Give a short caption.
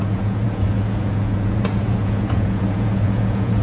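Handheld fiber laser welder with wire feed welding 3.5 mm mild steel under argon shielding gas.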